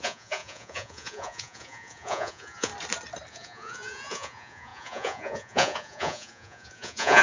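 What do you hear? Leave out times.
Birds calling.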